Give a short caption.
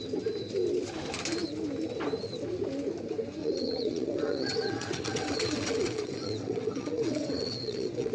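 A flock of domestic pigeons cooing continuously, many birds calling over one another. Short high chirps come in now and then.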